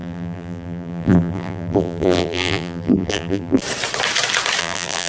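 A few sharp knocks and thumps against a carpeted cat tree, followed near the end by dry cereal flakes pouring into a plastic bowl in a dense crackling rattle.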